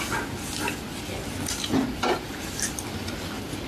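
A few faint, sharp crackles and clicks at irregular intervals as a crusty-topped bun is broken apart by hand and eaten.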